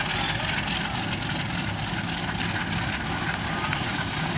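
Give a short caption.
Diesel locomotive engine running as it hauls a passenger train at low speed, a steady low drone that grows gradually louder, with voices in the background.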